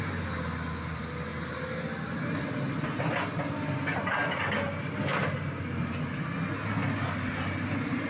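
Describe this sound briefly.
Sany crawler excavator's diesel engine running steadily while it digs a muddy ditch, with scattered sharp knocks and clanks from the bucket and arm.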